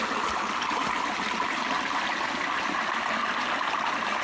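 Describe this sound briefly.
A shallow creek trickling and burbling over rocks, a low flow after a long dry spell, growing slightly louder as it is approached.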